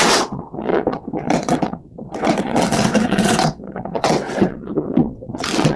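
A knife slicing through packing tape on a cardboard box, with scraping, sharp clicks and knocks as the cardboard is handled. The box flaps are pulled open near the end.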